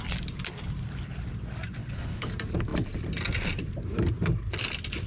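Irregular sharp knocks and clunks on a fishing boat, over a steady low rumble.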